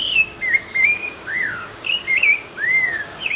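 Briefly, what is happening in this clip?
Rufous-bellied thrush singing.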